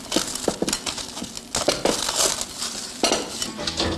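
Plastic cling film pulled from its roll and crinkled down over a glass mixing bowl, a string of sharp crackles and snaps with a louder one near the end.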